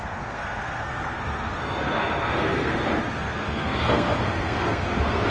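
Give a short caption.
Twin turbofan engines of an Embraer E-Jet regional jet running at takeoff power as it climbs out.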